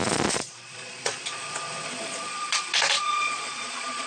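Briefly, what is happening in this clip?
Metalworking in a workshop: a run of sharp knocks and clanks of steel parts being handled and struck, two of them heavier.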